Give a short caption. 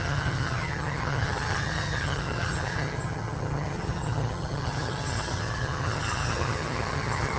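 Wind rumbling on the microphone and rustling the coconut palms. Short high bird chirps and sliding calls sound in the background.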